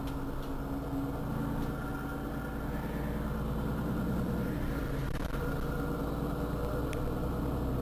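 Mercedes-Benz Citaro G C2 articulated bus's Euro 5 diesel engine idling steadily, swelling a little about halfway through, with two short clicks in the second half.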